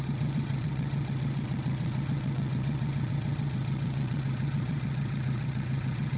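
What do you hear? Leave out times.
Volkswagen TDI Pumpe-Düse diesel engine idling steadily.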